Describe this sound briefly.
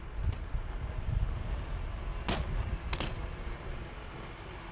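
BMX bike tyres rolling over concrete pavement with a low rumble.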